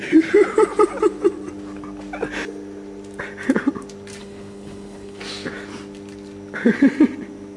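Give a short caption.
People giggling and stifling laughter in several short bursts of quick pulsed chuckles, over a steady low hum.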